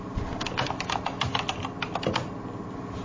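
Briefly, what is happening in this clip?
Typing on a computer keyboard. A few single clicks come first.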